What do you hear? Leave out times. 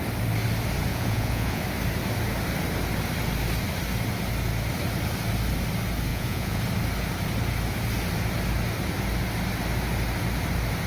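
High-pressure water jets from hoses spraying and splashing onto wet sand, washing it into slurry for the suction pump, over the steady low drone of the pump machinery.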